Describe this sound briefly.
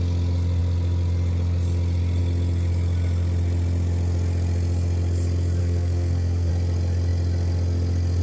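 A loud, steady low hum with a stack of higher overtones, unchanging in pitch and level throughout.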